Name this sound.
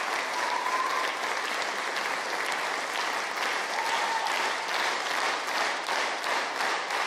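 audience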